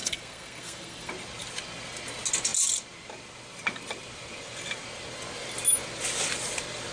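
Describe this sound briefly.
A 1974 Ford F100's rear drum brake being taken apart by hand: brake spring pliers and the steel shoes, return springs and hardware give irregular metal clicks and clinks as the shoes come off the backing plate.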